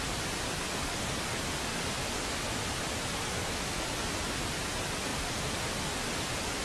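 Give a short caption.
Analog television static hiss.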